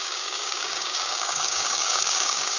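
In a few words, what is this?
frying food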